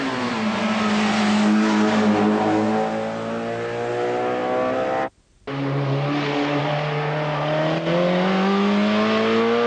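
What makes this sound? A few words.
race car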